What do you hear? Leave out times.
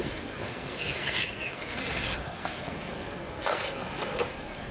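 Steady high-pitched drone of insects, with irregular scrapes and knocks of a trowel scooping mortar from a plastic bucket and working on concrete blocks.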